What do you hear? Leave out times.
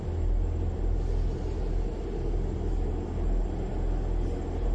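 Diesel multiple-unit trains at a station platform: a diesel unit's engine runs loudly as it moves along the platform.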